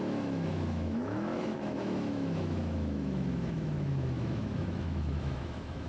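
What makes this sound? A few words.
engine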